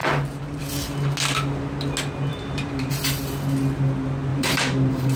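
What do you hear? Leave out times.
BB gun firing repeatedly: about six sharp cracks.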